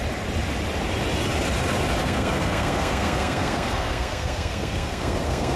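Wind rumbling on the microphone over the steady wash of small waves breaking on a sandy shore, the surf swelling a little about a second in and again near the end.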